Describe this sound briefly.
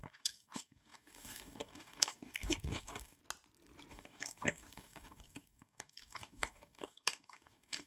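Close-miked chewing of a mouthful of kimchi stew with kimchi and ramen noodles: many short, wet mouth clicks and squelches.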